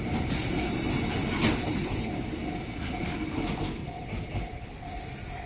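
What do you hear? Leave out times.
Container flat wagons of a freight train rolling through a level crossing: a steady rumble of wheels on rail with sharp clacks as wheels strike the rail joints and crossing. A level-crossing warning bell rings throughout.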